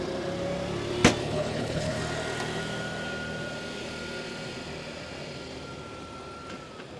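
Street traffic with a passing vehicle whose sound swells and then slowly fades. About a second in there is one sharp snap as the car's plastic front bumper is pressed into place by hand.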